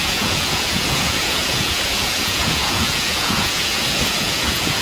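Waterfall pouring down a rock face: a steady, loud rush of falling water with an uneven low rumble underneath.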